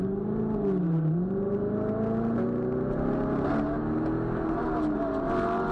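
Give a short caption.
Sports-car engines accelerating hard through the gears, the pitch climbing and dropping at each shift, heard from inside the C7 Corvette's cabin.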